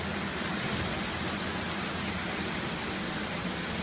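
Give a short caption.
Heavy rain falling steadily in a storm, a constant hiss, with the low end rising and falling in rumbles now and then.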